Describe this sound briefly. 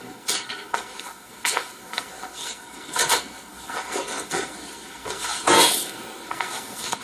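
Plastic frame clips of an LC320WXN LCD panel clicking and snapping free as the frame is worked loose and lifted off the metal backlight chassis. Many irregular clicks and knocks.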